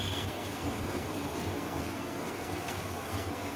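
Papdi, flat rounds of maida dough, deep-frying in medium-hot oil: a steady sizzle and bubble as the oil cooks them crisp.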